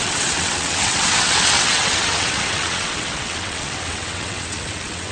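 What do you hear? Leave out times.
Heavy rain falling in a thunderstorm over a steady low rumble from a passing double-stack freight train.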